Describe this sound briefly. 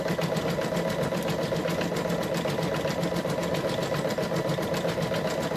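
Brother Quattro 2 6700D embroidery machine stitching out a design, its needle running in a fast, even rhythm over a steady motor hum as it lays down the underlay stitches of a fill on felt.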